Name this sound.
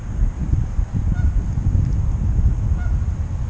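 goose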